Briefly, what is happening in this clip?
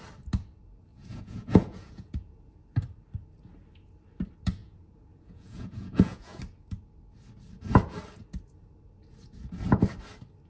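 Knife cutting pork belly on a chopping board. First comes a run of quick sawing strokes through the meat.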